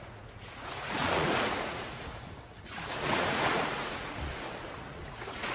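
Soft rushing noise that swells and fades about every two seconds, three swells in all, like waves breaking on a shore.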